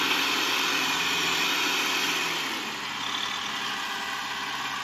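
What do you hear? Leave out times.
Kubota M6040SU tractor's diesel engine running loud.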